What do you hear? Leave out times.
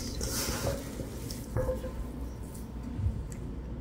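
Hand kneading crumbly butter-and-flour cookie dough in a stainless steel bowl: faint, irregular squishing and crumbling strokes.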